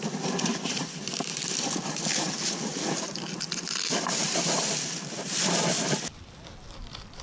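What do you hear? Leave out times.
Rustling and handling noise close to the microphone, as clothing and a plastic bag are moved, with scattered sharper clicks.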